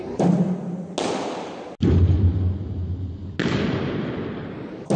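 Sharp, echoing bangs of a cricket ball being fired by a bowling machine and struck by the bat inside an indoor net hall, four in all. A steady low hum runs between them for a second or so in the middle.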